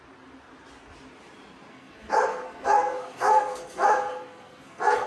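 A dog barking five times in quick succession, starting about halfway in.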